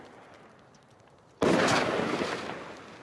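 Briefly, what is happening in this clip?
A 239-shot firework compound (cake) firing.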